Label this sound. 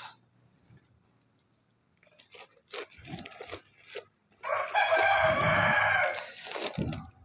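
rooster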